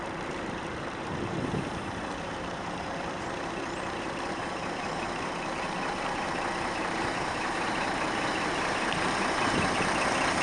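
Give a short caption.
Scania coach's rear-mounted diesel engine idling, getting steadily louder.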